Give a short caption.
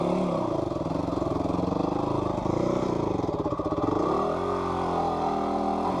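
Yamaha WR250F dirt bike's single-cylinder four-stroke engine revving up and down over and over as the throttle is worked over rough, rocky ground.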